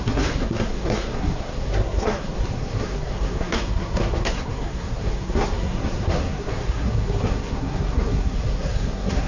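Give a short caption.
Passenger train wheels clattering over rail joints and points, heard from the doorway of the moving coach. Irregular sharp clicks sound over a steady low rumble.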